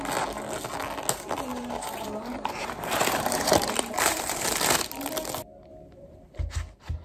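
Crinkly wrapping or packaging material being handled and crumpled, a dense run of crackles and rustles that cuts off suddenly about five seconds in. A few dull thumps follow near the end.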